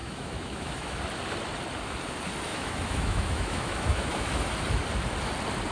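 Ocean surf churning and breaking against rocks, a steady wash of water noise, with wind rumbling on the microphone.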